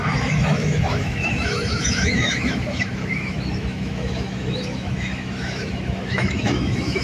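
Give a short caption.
Radio-controlled off-road truck driving around a dirt track.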